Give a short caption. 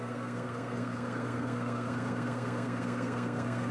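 Grizzly G9972Z metal lathe running, a twist drill in the tailstock chuck boring into a spinning brass part.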